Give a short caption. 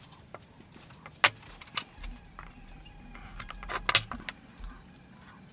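Scattered taps, clicks and knocks of hand tools being handled on a wooden workbench while the wood is marked out, with birds calling in the background.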